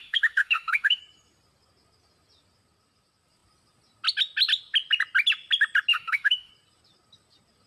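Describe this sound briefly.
Caged decoy bulbul ('dok taeng' type) singing.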